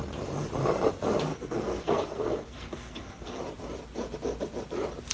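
Listo wax marker scribbling on a canvas: faint rubbing strokes about two a second, easing into lighter scratches and a few ticks in the second half.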